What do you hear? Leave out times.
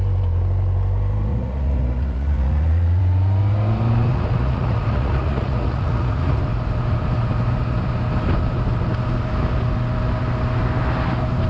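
Motorcycle engine recorded from the bike itself: a steady low note while rolling slowly.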